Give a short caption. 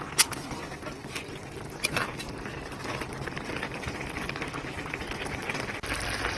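Chicken pieces simmering in a thick sauce in a pot: faint bubbling with scattered small pops and crackles.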